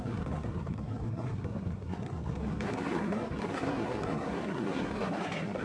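Storm wind buffeting the microphone over the steady rumble of a vehicle on the road. The noise grows harsher and hissier about two and a half seconds in.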